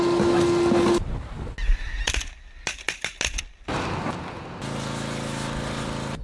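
A Shop-Vac wet/dry vacuum running with a steady whine, cutting off about a second in. Then a quick volley of about five shotgun shots among honking geese. Then a pressure washer spraying, its motor humming steadily for about a second and a half before it stops.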